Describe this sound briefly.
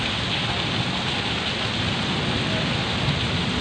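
Heavy rain pouring down steadily, an even, unbroken wash of noise.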